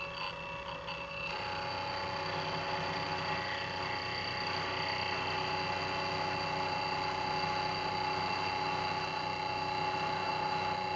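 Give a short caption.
An end mill on a manual milling machine cutting aluminum: a steady spindle whine under a dense cutting noise while the table is hand-cranked through the cut.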